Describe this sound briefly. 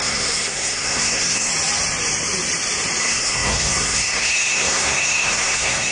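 Oxy-acetylene cutting torch hissing steadily as its flame cuts through a steel pipe.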